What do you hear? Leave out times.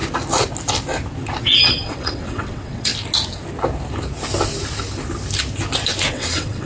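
Close-up mouth sounds of a person chewing a mouthful of rice and mutton curry: soft, irregular wet clicks and smacks.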